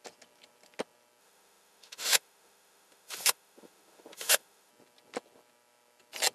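A series of short, light clicks and brief scraping sounds, roughly one a second, with quiet in between.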